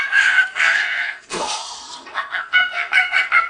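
Two women laughing hard and shrieking in high, honking voices, breaking into quick repeated bursts of laughter in the second half.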